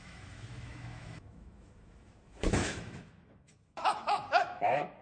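A low outdoor hum that cuts off abruptly, a single loud hit about halfway through, then a man laughing loudly and manically in short repeated bursts, about three to four a second, from a film clip.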